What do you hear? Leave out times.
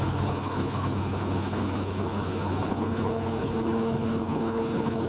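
Steady low engine rumble with wind noise.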